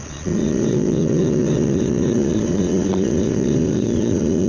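A dog growling low and steadily under the container for about five seconds, starting about half a second in: the warning growl of a frightened dog. Crickets chirp faintly behind it.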